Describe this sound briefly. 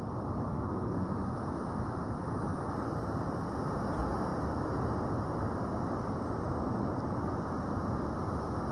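Steady low rushing noise.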